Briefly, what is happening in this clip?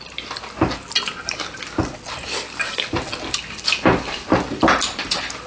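Close-miked chewing and wet mouth smacks of people eating saucy corn on the cob and boiled vegetables, a scatter of small sharp clicks.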